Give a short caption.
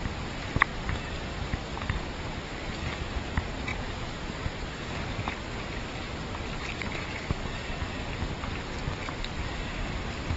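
Kayak paddling through choppy sea water, heard faint and muffled: a steady low rumble of wind and water with scattered sharp ticks and splashes from paddle strokes and waves slapping the hull.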